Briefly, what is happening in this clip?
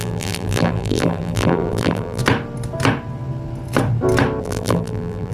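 Cleaver chopping celery stalks on a cutting board.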